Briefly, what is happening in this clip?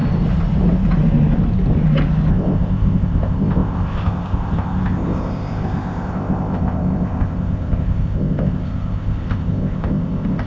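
Wind buffeting a bike-mounted camera's microphone while riding along a road, a steady rumble and hiss with passing traffic noise.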